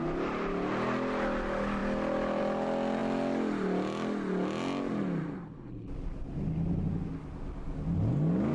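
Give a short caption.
Lifted Ram pickup's Hemi V8 revving hard and loud while it spins donuts in snow, its pitch climbing and dropping over and over with the throttle.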